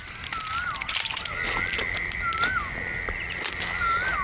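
Short rising-and-falling chirping calls of a small night animal, repeated about twice a second, with a steady high-pitched tone joining about one and a half seconds in. A few sharp clicks and crackles, like footsteps in dry grass, sound over them.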